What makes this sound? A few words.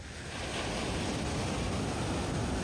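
ocean waves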